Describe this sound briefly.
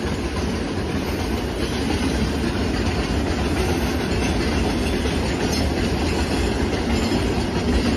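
A Lake Superior & Ishpeming ore train's hopper cars rolling past, steel wheels running over the rails in a steady, loud clatter.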